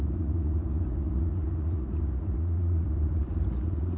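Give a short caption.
Ford Focus RS cruising steadily, heard from inside the cabin: a steady low drone of engine and tyre noise, with a few faint clicks.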